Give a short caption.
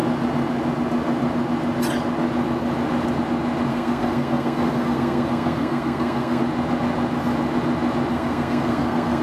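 Steady cabin drone of a Boeing 737-800's CFM56-7B turbofan engines and rushing airflow, heard from inside the cabin while the airliner climbs out after takeoff.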